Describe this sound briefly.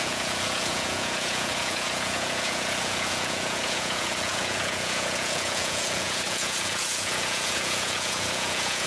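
Small generator engine running steadily while a portable cement mixer's drum turns, with scattered scrapes and clatter from concrete mix being shovelled and tumbled in the drum.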